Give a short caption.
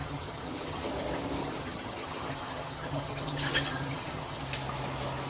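Hair scissors snipping through a lock of hair with faint short clicks.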